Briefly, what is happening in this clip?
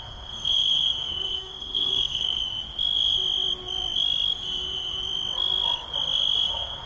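Night insects.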